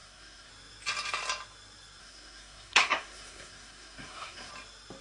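Kitchenware sounds around a frying pan of cashew nuts in hot oil: a brief soft rustle about a second in, then a single sharp clink near the middle, followed by a few faint light ticks.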